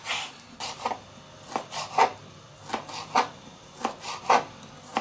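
Kitchen knife slicing cold boiled beef into strips on a plastic cutting board: a series of short cuts, roughly two a second.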